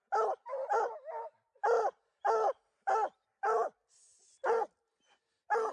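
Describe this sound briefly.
Two hounds barking treed at the base of a tree with a black bear up it, the tree bark that tells the hunter the bear is treed.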